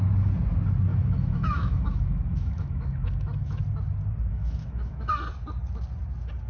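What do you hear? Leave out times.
Orpington hens clucking.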